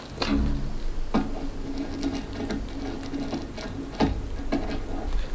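A few sharp clicks and taps of a clamp and aluminum square tubing being handled, over a faint steady hum.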